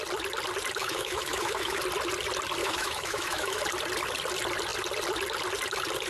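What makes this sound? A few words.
stream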